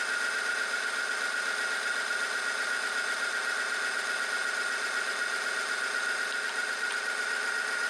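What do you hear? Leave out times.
Oil-film friction testing machine running under load: its electric motor drives a rotating steel part against a steel test sample in an oil cup, giving a steady, loud, high-pitched metal-on-metal squeal with one strong tone.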